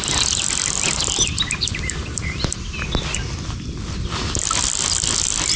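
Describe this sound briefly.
Fly reel's click drag buzzing in two short runs as a hooked fish pulls line, over birdsong and a low wind rumble on the microphone.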